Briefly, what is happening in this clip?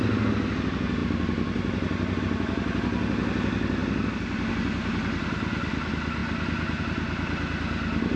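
Triumph Scrambler 1200 XC's 1200 cc parallel-twin engine running while being ridden, its pitch rising and falling as the throttle is opened and closed.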